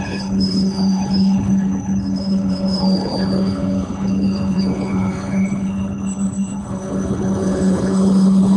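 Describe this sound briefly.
Empty covered hopper cars rolling slowly past, their steel wheels squealing on the rail in thin high notes that wander in pitch, with a steady low hum underneath.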